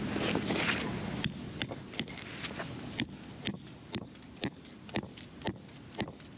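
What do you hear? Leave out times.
Hammer driving steel wedge anchors into holes drilled in concrete.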